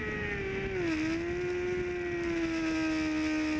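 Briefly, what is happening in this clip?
Racing motorcycle engine at high revs, recorded by an onboard camera.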